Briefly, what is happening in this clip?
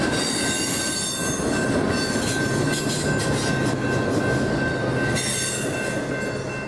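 Double-stack intermodal freight cars rolling past at close range.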